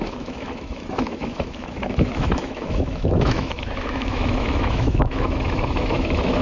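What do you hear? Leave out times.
Mountain bike riding fast down a dirt downhill trail: tyres rumbling over the ground, and the bike knocking and rattling over bumps and roots, with wind buffeting the camera microphone.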